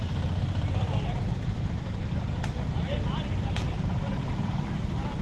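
Coconuts being smashed on a street: two sharp cracks about two and a half and three and a half seconds in. Under them run a steady low rumble of street noise and faint voices.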